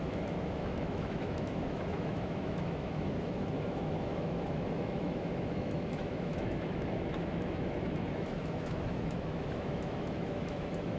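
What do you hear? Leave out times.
Airliner cabin noise inside a Boeing 777 with Pratt & Whitney engines: a steady, loud rush of engine and airflow noise with a faint steady hum.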